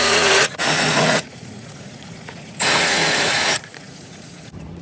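Milwaukee M12 Fuel cordless power tool run in three bursts, cutting into a white PVC water pipe, each burst about a second long with a steady motor whine under a harsh rasp.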